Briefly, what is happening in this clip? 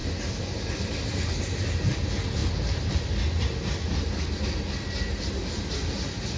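Freight cars of a long freight train, covered hoppers, boxcars and tank cars, rolling steadily past at close range: a continuous rumble of steel wheels on rail with repeated clicking as the wheels cross the rail joints.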